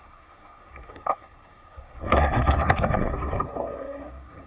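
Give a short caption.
A scuba diver breathing through a regulator, heard underwater.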